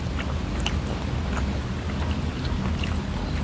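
Eating sounds from grilled chicken being eaten by hand: scattered sharp chewing and lip-smacking clicks over a steady low rumble of wind on the microphone, with a few bird chirps near the start.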